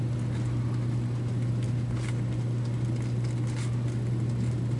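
Pen scratching and paper rustling as the maintenance booklet is filled in, in a few faint short strokes over a steady low hum.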